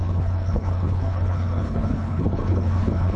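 Steady low hum of a SunRail commuter train, with a few faint steady tones above it and scattered light clicks and knocks.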